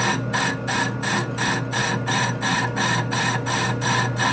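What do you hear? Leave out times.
Metal lathe running while a cutting tool skims a Harley-Davidson panhead rear brake drum.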